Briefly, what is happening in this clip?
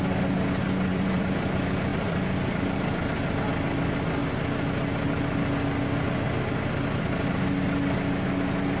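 Engine-driven vertical TMR feed mixer wagon running steadily, a constant machine hum.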